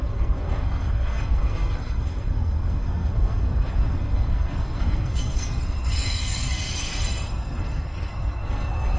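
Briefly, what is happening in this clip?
A freight train's cars rolling past with a steady low rumble.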